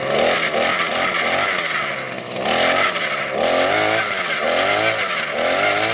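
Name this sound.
power tool engine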